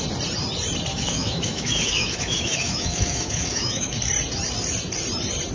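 Birds chirping in a few quick call phrases over a steady high-pitched insect drone.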